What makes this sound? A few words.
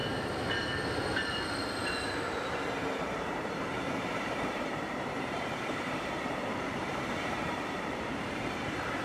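passenger train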